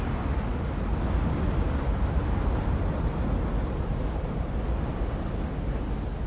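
Strong tornado wind blowing, a deep, steady rush of wind noise on the microphone that eases slightly near the end.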